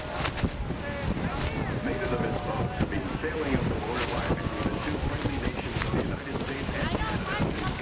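Gusting wind buffeting the microphone over a steady rush of churning river water, with scattered short calls or voices on top.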